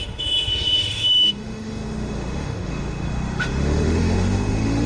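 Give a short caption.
Motorcycle engine heard from the rider's seat, running and climbing in pitch several times as it accelerates through traffic.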